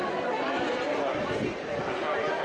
Frederick Gardens, Brighton, UK - Coffee